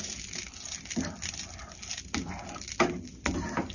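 Silicone spatula stirring cream and melted butter around a nonstick frying pan: soft wet scraping broken by irregular light knocks, the sharpest about three seconds in.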